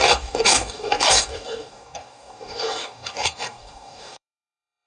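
Draw knife shaving an Osage orange bow stave, cutting away wood down to a growth ring: three sharp scraping strokes about half a second apart, then a few fainter strokes, before the sound cuts off to silence about four seconds in.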